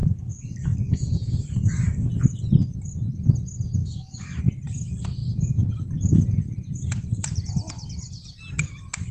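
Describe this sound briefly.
Crows cawing.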